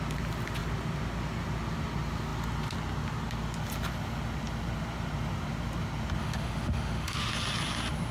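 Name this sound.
cordless drill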